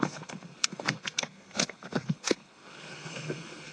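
Handling noise: a quick run of sharp clicks and knocks, then a rustling shuffle as the webcam is picked up and moved.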